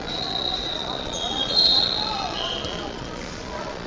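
Whistles blown in a wrestling hall: steady, high, shrill tones at a few slightly different pitches, overlapping for about two and a half seconds, loudest about two seconds in, over background chatter.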